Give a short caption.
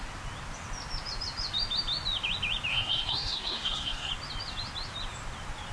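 Willow warbler singing.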